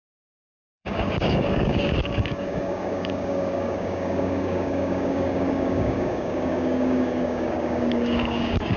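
Diesel engine of a loaded Moxy articulated dump truck running as it drives slowly over a rough, rocky new road, with sharp clanks and rattles about a second in and again near the end. The sound cuts in suddenly about a second in.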